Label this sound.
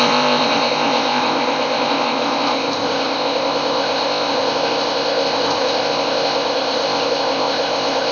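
popcorn maker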